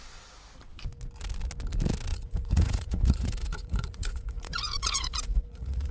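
A hand screwdriver backing screws out of the amplifier's metal chassis to free the cooling fans, with a rasping scrape of the screws turning and irregular knocks and handling thumps against the case.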